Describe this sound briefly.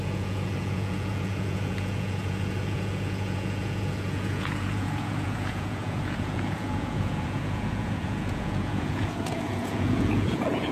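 Pickup truck engine idling with a steady low hum.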